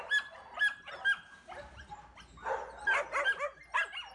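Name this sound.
dog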